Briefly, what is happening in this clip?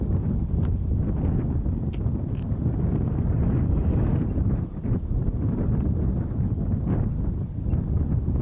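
Gusty wind buffeting the microphone: a loud, rough low rumble that swells and eases with the gusts.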